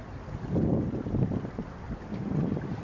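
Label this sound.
wind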